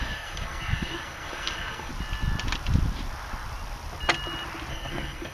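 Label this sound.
variometer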